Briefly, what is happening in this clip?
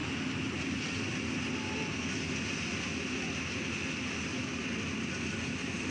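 Balkar B-525 combine harvester running under load as it cuts and threshes wheat: a steady, dense engine and machinery noise with a low hum.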